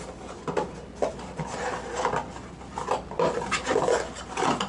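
A GoPro Hero 7 Black's box and packaging being handled while unboxing: a run of light clicks, knocks and rustles, with a sharper knock about three and a half seconds in.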